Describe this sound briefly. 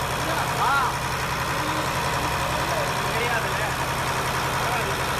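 Fishing boat's inboard diesel engine running steadily, heard up close in the engine room.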